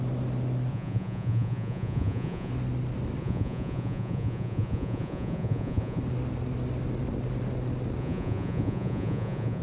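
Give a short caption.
Agricultural spray plane's engine and propeller droning steadily in flight, with air rushing over the airframe.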